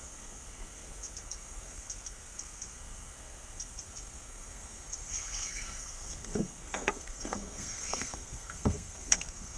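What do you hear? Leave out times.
Water lapping against the hull of a small fishing boat.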